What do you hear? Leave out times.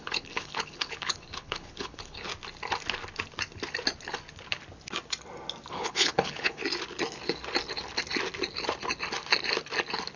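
Close-miked eating of spicy kimchi stew with spam and tuna: wet chewing and crunching, with irregular clicks.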